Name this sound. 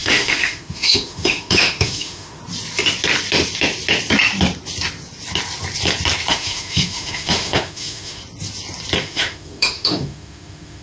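spoon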